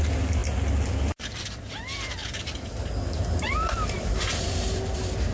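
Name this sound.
cat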